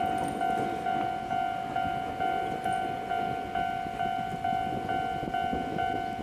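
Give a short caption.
An electric locomotive hauling a multi-car electric train set rolls past, its wheel and rail rumble loudest early and fading as the last cars go by. Over it a level-crossing warning bell rings steadily in an even, quick rhythm and keeps ringing after the train has passed.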